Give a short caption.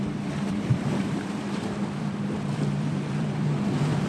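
Sea waves breaking and washing over rocks, a dense steady surf wash.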